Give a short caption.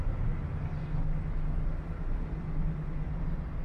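City street traffic: a steady low rumble of vehicle engines with road noise.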